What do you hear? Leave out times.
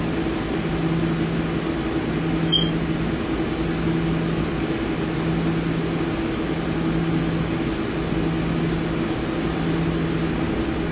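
Partly disassembled Sony Vaio laptop running with its screen dark: a steady hum from the spinning hard drive.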